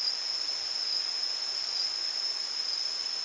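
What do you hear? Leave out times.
Forest insects buzzing in a steady, high-pitched chorus over a hiss of ambient noise.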